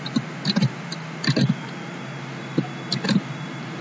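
Computer mouse and keyboard clicks, as a web link is copied, the browser tab switched and the link pasted. About five short, sharp clicks come at uneven intervals, several of them in quick pairs, over a faint steady hum.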